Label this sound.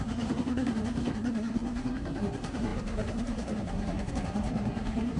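steam locomotive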